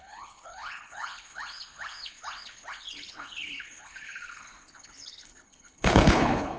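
Jungle ambience from a surround-sound demonstration track: a bird gives a run of rising whistled calls, about two a second, over a steady high insect buzz. A little over five and a half seconds in, a sudden loud boom cuts in and dies away over about a second and a half.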